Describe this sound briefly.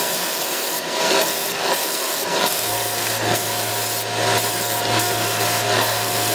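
Abrasive blast cabinet nozzle blasting a cast bronze helmet to strip leftover ceramic shell.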